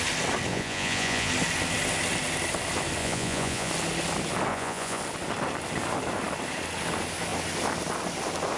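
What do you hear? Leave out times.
Fendt 724 Vario tractor's six-cylinder diesel running steadily under load while its Krone EasyCut disc mowers cut grass.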